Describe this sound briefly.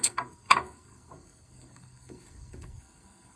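Hand socket wrench and extension working the engine mounting bolts on a riding mower.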